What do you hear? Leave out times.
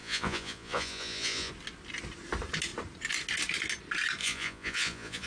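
Small metal parts (screws and nuts) clinking and rattling in a metal tray as a hand rummages through them.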